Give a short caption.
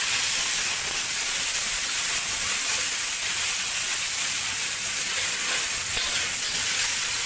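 Blended spice paste of turmeric, shallots, garlic and galangal sizzling in hot oil in a stainless-steel wok while it is fried for the base of a curry, stirred with a metal slotted spatula that ticks and scrapes against the pan.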